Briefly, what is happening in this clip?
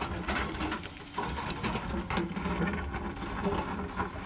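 Hydraulic excavator's diesel engine running steadily.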